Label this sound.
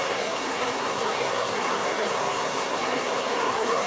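hair dryer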